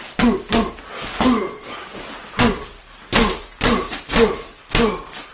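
Boxing-gloved punches thumping into a stuffed sleeping bag in its compression sack, about ten blows at an uneven pace, many with a short grunt that falls in pitch.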